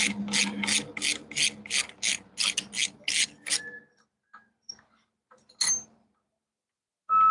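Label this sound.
ratchet wrench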